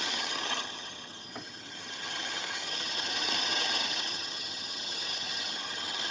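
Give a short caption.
Knight Space Spanner regenerative receiver hissing with shortwave static from its speaker while the regeneration and tuning knobs are turned, with no station coming through.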